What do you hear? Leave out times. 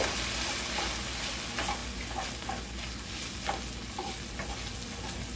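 Ground beef sizzling as it browns in a skillet, with the scraping and tapping of plastic utensils stirring and breaking up the meat.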